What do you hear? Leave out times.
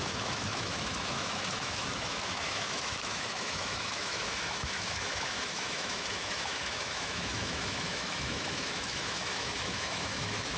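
Steady rain hissing, with low rolls of thunder.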